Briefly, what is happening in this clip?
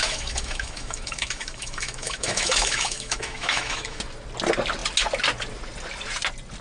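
Hands and a tool working through wet privy-pit muck.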